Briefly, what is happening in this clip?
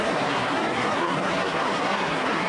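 Steady rush of a shallow river's current running over a gravel and cobble bed.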